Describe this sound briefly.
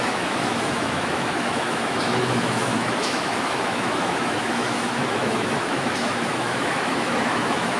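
Steady hiss of classroom room noise.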